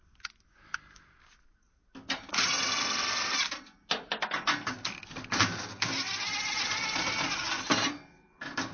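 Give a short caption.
Scrap metal being worked apart by hand.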